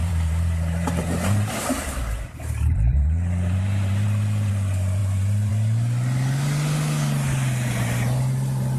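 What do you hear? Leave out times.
Nissan Patrol 4x4's diesel engine pulling under load through a shallow river, its pitch rising and falling with the throttle.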